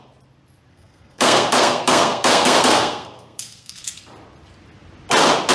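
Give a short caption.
Handgun shots fired in rapid strings, echoing off the walls of an indoor range.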